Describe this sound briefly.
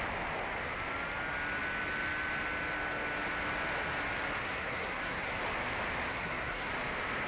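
Bixler 2 RC plane's NTM 1400kv brushless motor and 9x6 propeller running in flight, a steady high whine under heavy wind rush on the onboard camera's microphone.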